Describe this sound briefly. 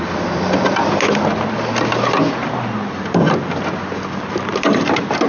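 Hand wire cutters snipping through insulated wires, with handling knocks against a plastic case: irregular sharp snips and clicks, some in quick clusters.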